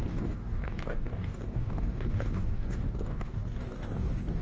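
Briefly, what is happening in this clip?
Car driving slowly on a rough unpaved dirt road, heard from inside the cabin: a steady low engine and tyre rumble with frequent knocks and rattles from the bumpy surface.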